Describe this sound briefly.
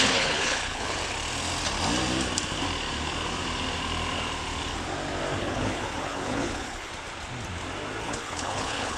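Off-road enduro motorcycle engine running over rough terrain, revving up and dropping back in pitch a few times.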